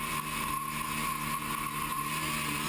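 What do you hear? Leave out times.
Touring race car's engine heard from inside the cockpit at racing speed, its pitch dropping and climbing again a few times as the car brakes, shifts and accelerates out of corners, over a steady rush of wind and road noise.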